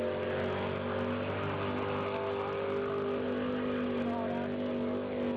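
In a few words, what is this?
engine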